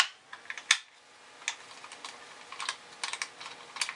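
A string of irregular small clicks and ticks from a T-handle combination wrench fitted into the plastic top cover of a Dolmar PS-32 chainsaw and turned to loosen the cover's fasteners, the sharpest click about half a second in.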